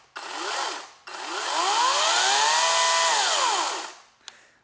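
EGO Power+ CS1804 cordless chainsaw running free in the air, its electric motor and chain whining up and down in short trigger blips. In the middle comes one longer run of about three seconds, where the whine rises, holds and then winds down as the trigger is let go.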